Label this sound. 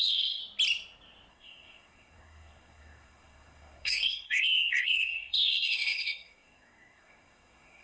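thrush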